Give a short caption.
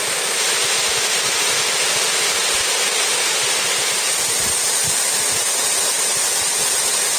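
Waterfall rushing steadily as water pours down a cliff half-frozen into huge icicles. The rush shifts slightly in tone a few times.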